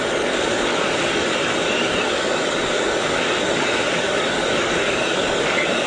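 Hot air rework station blowing steadily at full airflow, set to 480, its nozzle heating a surface-mount capacitor on a laptop motherboard to melt the solder so it can be lifted off with tweezers.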